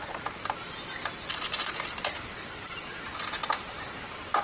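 Scattered light clicks and rattles of a window regulator assembly, its wiring and plastic clips being handled inside a car door's stripped inner panel, with a sharp click a little past two seconds in and another near the end.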